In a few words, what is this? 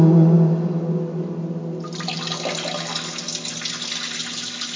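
water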